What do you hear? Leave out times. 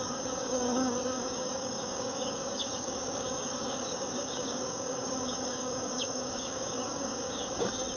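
Many Africanized honeybees buzzing steadily as they forage among the blossoms, a continuous low drone, over a constant high-pitched insect trill and a few faint short chirps.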